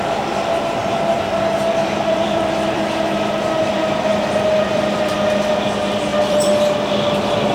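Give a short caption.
SMRT Kawasaki C151 train heard from inside the car while running, with wheel-on-rail noise and the Toshiba PMSM traction motor's whine slowly falling in pitch.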